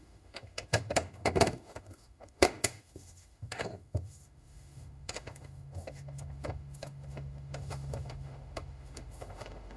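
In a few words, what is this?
bolt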